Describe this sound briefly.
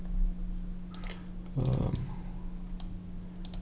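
Computer mouse clicking: a handful of sharp, scattered clicks as nodes are selected and dragged on screen, over a steady low hum.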